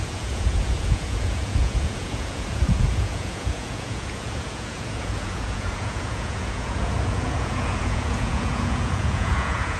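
Wind outdoors: gusts buffet the microphone in short low thumps for the first few seconds. A steady hiss of wind through the trees then swells toward the end.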